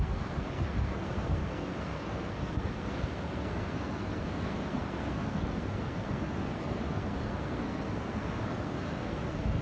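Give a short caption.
Ocean surf breaking and washing up a sandy beach in a steady, continuous rush, with wind rumbling on the microphone.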